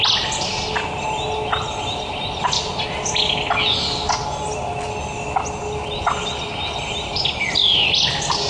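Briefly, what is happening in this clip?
Eastern wild turkey calling.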